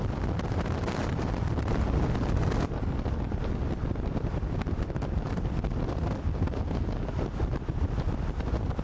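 Wind buffeting a camcorder microphone: a loud, steady rush, heaviest in the low end, dipping slightly in level about two and a half seconds in.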